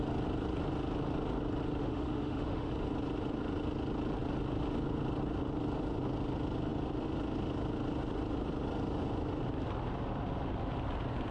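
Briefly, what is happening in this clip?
Motorcycle engine running steadily while under way.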